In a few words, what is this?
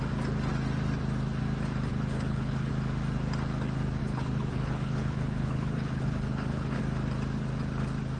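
lawn mower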